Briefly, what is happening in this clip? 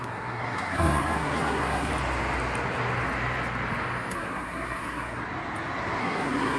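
Street traffic: a vehicle passing.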